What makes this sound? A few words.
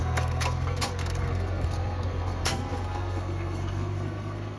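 diesel engine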